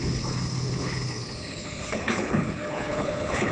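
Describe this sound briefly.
Toilet paper production line machinery running, with a steady high motor whine and low hum.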